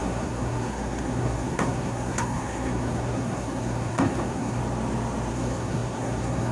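Sharp metallic clicks of a screwdriver tip knocking against a steel PC case's drive-bay frame, about four of them, the loudest a little past three and a half seconds in, over a steady fan-like hum.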